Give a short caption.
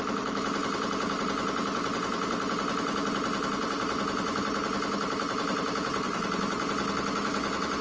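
Ricoma MT-2002-8S multi-needle embroidery machine stitching a design into a terry-cloth towel, with a steady, rapid clatter of the needle mechanism that runs without a break.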